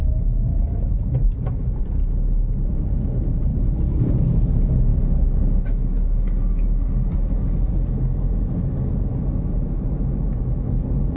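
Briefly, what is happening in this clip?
Steady low road and engine rumble of a moving car, heard from inside the cabin while driving.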